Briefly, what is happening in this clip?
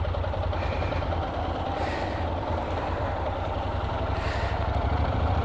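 Honda NC750X's parallel-twin engine running steadily at low speed, heard from the rider's seat.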